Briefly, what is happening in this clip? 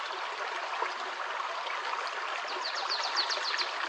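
Shallow stony stream flowing and trickling steadily.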